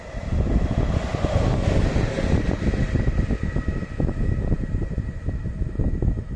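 ET43 electric locomotive running light past, with a steady high whine over a gusty low rumble. The noise swells to its loudest about one and a half seconds in.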